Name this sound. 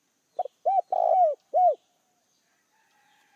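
spotted dove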